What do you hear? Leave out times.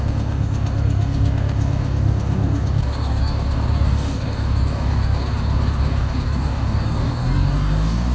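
Detroit Diesel 8V71 two-stroke V8 of a 1981 Silver Eagle bus idling with a misfire on the left bank. The exhaust gives a regular pffft, like a puff of compressed air rather than a metallic or mechanical noise, which the owner takes for one injector not firing, with no fuel on one cylinder.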